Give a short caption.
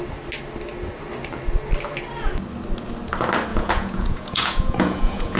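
Hi-Capa airsoft pistol being taken apart by hand.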